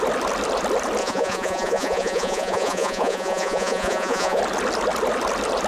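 Water bubbling and trickling: a steady stream of small, quick rising blips.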